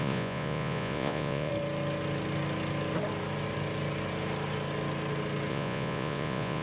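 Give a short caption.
Engine of a mini tracked skid steer running steadily while the loader arms raise and lower the bucket. Its pitch shifts slightly now and then, and there are a few short knocks.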